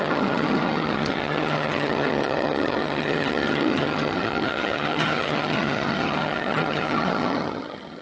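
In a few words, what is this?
train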